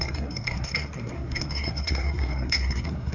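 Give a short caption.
Shih Tzu puppy eating from a ceramic bowl: many quick, light clinks and ticks against the bowl.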